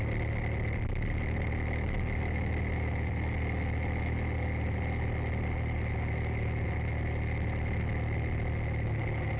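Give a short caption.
Car engine and road noise heard from inside the cabin while driving, loud and steady, with a constant high-pitched whine running under it.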